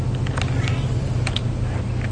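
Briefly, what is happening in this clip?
Irregular light clicks and taps, about a dozen.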